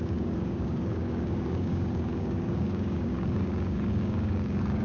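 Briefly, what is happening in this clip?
Several classic four-stroke racing motorcycle engines, among them a BMW flat-twin and a Benelli, running together at a steady idle, loud and even, with no big revs.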